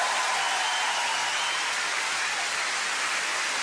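Studio audience applauding, with a long whistle that fades out about halfway through.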